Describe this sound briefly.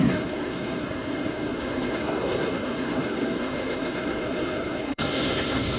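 Washing up in a stainless steel sink.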